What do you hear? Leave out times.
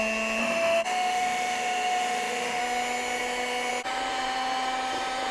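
Electric hand mixer whirring as its wire beaters whip raw eggs in a bowl.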